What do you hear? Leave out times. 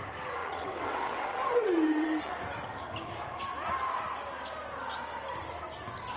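Basketball game sound in a gymnasium: a basketball dribbling on the hardwood court over a crowd's steady chatter and shouts, with many short sharp ticks, all echoing in the large hall.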